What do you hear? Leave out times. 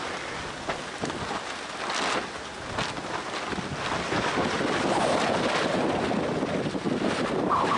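Gusty wind and rain buffeting the microphone, swelling and easing.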